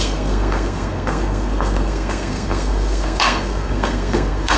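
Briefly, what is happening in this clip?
Scattered short knocks and clicks, about a dozen spread irregularly.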